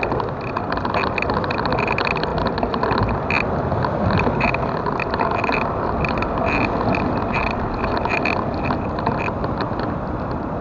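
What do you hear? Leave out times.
Bicycle in motion: a steady rush of wind and tyre noise, with frequent small rattles and clicks.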